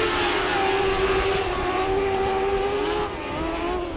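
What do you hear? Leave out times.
Several motorcycle-engined dwarf race cars running at speed.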